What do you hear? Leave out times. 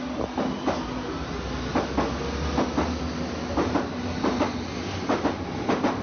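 Berlin U-Bahn U8 train pulling out of the station.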